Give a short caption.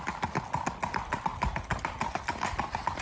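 Hoofbeats of a gaited horse on a paved path: a quick, even clip-clop that grows louder as the horse comes close.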